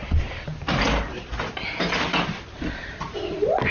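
A few separate knocks and bumps of household things being handled and moved about, with a short voice sound near the end.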